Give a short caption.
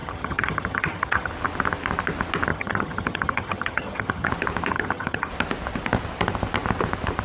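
Small round wooden discs clicking and knocking against one another as hands slide and shuffle them across a surface.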